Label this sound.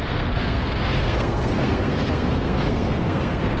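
wind noise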